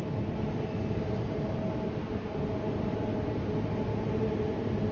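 Steady hum of a stationary double-deck passenger train, its on-board equipment running with a couple of faint steady tones over an even noise.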